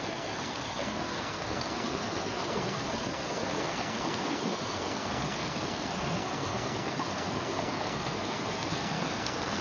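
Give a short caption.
Small forest brook running and rippling steadily over its bed.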